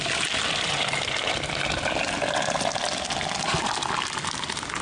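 Hot water full of grated coconut being poured from a large vessel into a stainless steel pot: a steady splashing gush of liquid into the metal pot. The coconut is being steeped in boiled water to draw out coconut milk.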